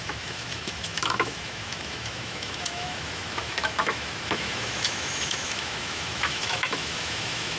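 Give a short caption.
Rustling with light clicks and snaps of sticks and poles being handled.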